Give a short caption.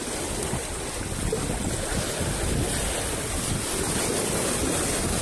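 Sea waves washing and foaming against shoreline boulders, with wind buffeting the microphone in a low rumble.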